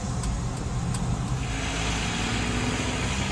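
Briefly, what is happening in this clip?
Heavy truck engine running steadily as it tows a building on a house-moving trailer, with tyre and road noise.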